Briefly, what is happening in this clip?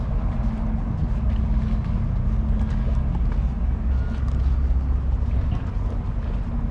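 Low, steady rumble of an engine running, with a faint hum in it.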